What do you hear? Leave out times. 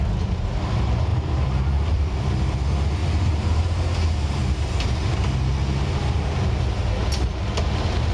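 Scania N94UD OmniDekka double-decker bus's diesel engine running steadily with a deep, even drone, heard from inside the upper deck, with a few faint clicks and rattles from the body.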